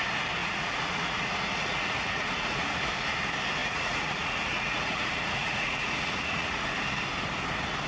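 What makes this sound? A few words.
jet engine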